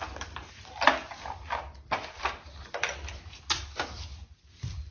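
Scattered knocks and clicks of hand tools and parts being picked up and set down, with footsteps on a workshop floor, over a low steady hum.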